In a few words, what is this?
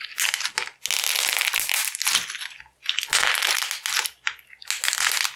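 popping clay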